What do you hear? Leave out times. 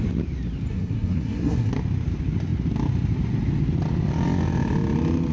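Motorcycle engines idling in a low, steady rumble while the group waits at a traffic light.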